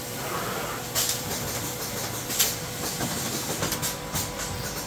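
FIPTINA automatic laser pocket-slitting and zipper-setting sewing machine running: a steady mechanical hum with a thin steady tone, broken by a few short hissing clicks.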